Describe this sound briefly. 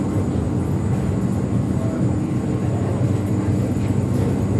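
Steady low hum and rumble of an airport lounge's background ambience, even throughout with no distinct events.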